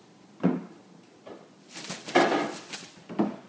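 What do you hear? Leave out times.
Bengal kitten leaping about on a hardwood floor: paws scrabbling and skittering.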